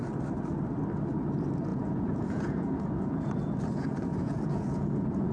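Steady low background rumble, with a few faint light clicks around the middle.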